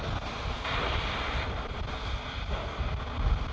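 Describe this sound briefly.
Launch-pad ambience.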